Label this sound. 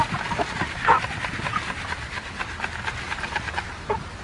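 chicken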